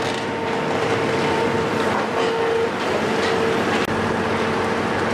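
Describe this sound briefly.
Caterpillar 374F demolition excavator working under load.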